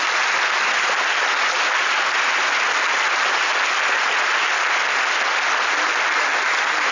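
Large audience applauding steadily, sustained clapping from many hands.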